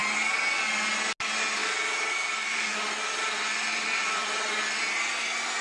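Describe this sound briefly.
Handheld electric car polisher with a foam pad running steadily against painted bodywork, a motor hum and whine that wavers slightly as the pad works the paint. It is machine-polishing the paint to bring up its gloss.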